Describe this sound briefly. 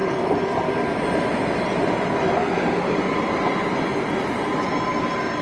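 Level crossing warning bells ringing in a fast, even pulse while an Adelaide Metro diesel railcar passes over the crossing.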